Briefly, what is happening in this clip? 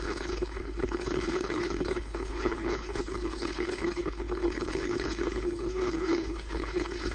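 Frank's Box ghost box, a modified radio sweeping through stations, putting out a continuous run of crackling, choppy static over a steady hum.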